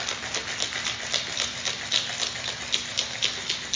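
Ice cubes and cold coffee rattling inside a metal cocktail shaker being shaken hard, a steady rhythm of about four rattles a second.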